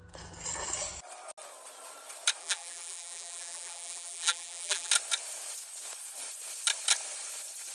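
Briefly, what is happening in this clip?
Chicken pieces frying on a flat tawa, with a steel spoon scraping and clicking against the pan as the pieces are turned and lifted off.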